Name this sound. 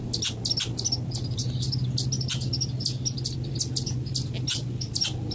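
squirrel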